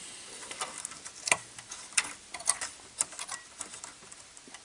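Light, irregular clicks and rattles of a multimeter test lead and wiring being handled and clipped onto a connector inside an open metal tuner chassis.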